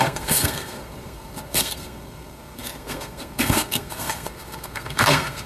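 HP EliteBook 850 laptop's bottom cover panel being slid and pressed back onto the base: rubbing and scraping with a few sharp clicks and knocks, the loudest near the end.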